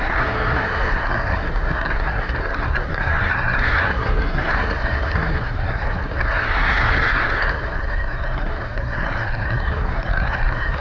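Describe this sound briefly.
Wind rush from the airflow around a hang glider in flight, buffeting the microphone.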